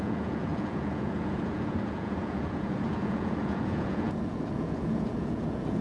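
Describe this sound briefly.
Van driving at road speed, heard from inside the cab: a steady engine hum with tyre and road noise.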